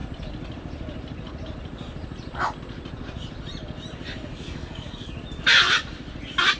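Egret chicks giving harsh, crow-like squawks: one short call about two and a half seconds in, then a louder, longer squawk about five and a half seconds in, followed quickly by two shorter ones.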